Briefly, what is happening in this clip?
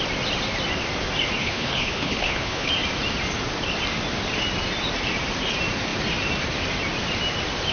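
Outdoor field ambience: a continuous faint chorus of high chirping calls over a steady low hiss, with a few soft clicks.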